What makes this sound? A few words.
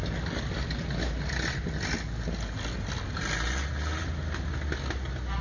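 vehicle engine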